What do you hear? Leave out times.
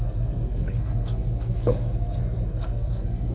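A steady low hum with a few faint mouth clicks from someone chewing food.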